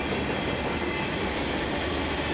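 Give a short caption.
Freight train led by GE Dash 9 diesel locomotives (C40-9W and C40-9) sounding its horn.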